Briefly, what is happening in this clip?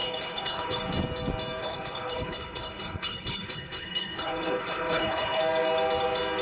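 A train horn sounds three blasts, two long and a shorter third, over a steady, rapid clanging that runs throughout. The clanging fits a grade-crossing bell.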